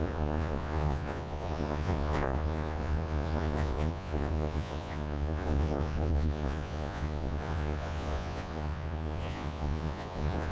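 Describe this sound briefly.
Wind buffeting the microphone: a steady low rumble broken by frequent short gusts.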